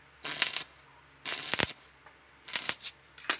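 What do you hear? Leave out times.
Stick (arc) welding on scrap iron in short strikes.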